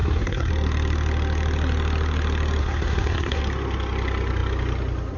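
New Holland 480 Special tractor's diesel engine running steadily with a low hum, which drops and changes near the end.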